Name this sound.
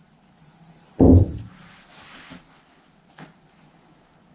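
canvas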